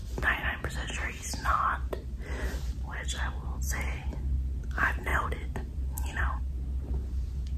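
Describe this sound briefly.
A woman whispering close to the microphone in short, breathy phrases, over a low steady hum.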